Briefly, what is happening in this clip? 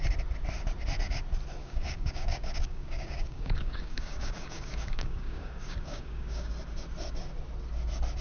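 Graphite pencil scratching across drawing paper in many short, quick strokes of hatching and shading, picked up very close by a clip-on microphone on the drawing wrist.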